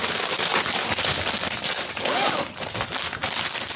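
Clear plastic packaging crinkling in irregular crackles as a saree wrapped in it is handled and opened.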